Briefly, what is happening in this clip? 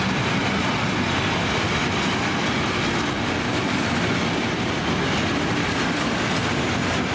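Long container freight train's flat wagons rolling past on the rails, a steady, unbroken noise of wheels on track.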